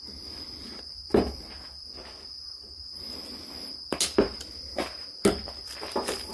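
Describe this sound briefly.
Butane torch flame hissing steadily as it sears pork belly over a charcoal grill, with crackling.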